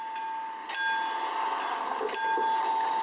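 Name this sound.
crossing bell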